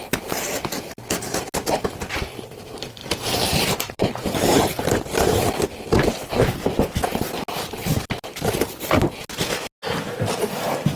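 Cardboard shipping box being opened by hand: tearing, scraping and rustling of the flaps and packing, with scattered light knocks and crinkling of plastic wrap.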